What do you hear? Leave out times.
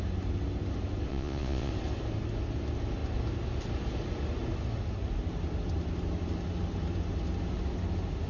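Steady low road and engine rumble inside the cabin of a 2001 Suzuki Swift (1.3-litre four-cylinder) driving on a slushy, snow-covered road, with a faint engine hum coming and going.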